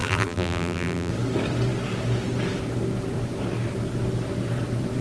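A steady low hum, like a small motor or appliance running, with a brief rustle of handling near the start.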